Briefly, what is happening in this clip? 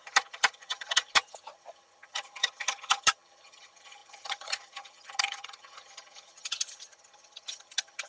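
Small clicks and light rattling of parts and hand tools as a loudspeaker is fitted into a Peugeot 407's bare front door.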